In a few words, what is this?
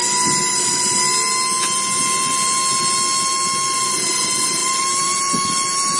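rotary tool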